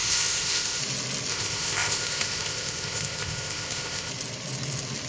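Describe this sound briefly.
Zucchini pancakes sizzling steadily in oil in a nonstick pan.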